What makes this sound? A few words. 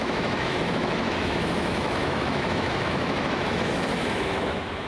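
diesel train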